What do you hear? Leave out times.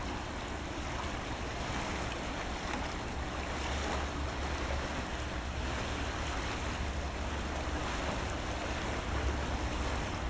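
Water pouring over a small river weir, rushing and churning steadily into the river below, with a low rumble underneath.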